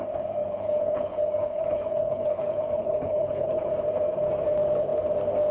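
Hotpoint WM22A Aquarius 1000 washing machine running with a steady, loud mechanical whine that grows a little louder.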